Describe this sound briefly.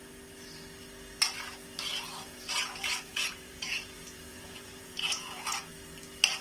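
Metal spoon stirring and scraping in an aluminium frying pan of foaming hot oil.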